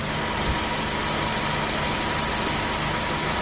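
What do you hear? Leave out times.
Engine of a Colorado police ute idling steadily, under an even hiss.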